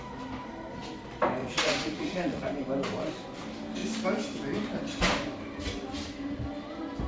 Ventnor restaurant bar during local arts festival, customers chatting, ordering drinks and food. Waiters carrying food to dining tables.
5 May 2014, 13:00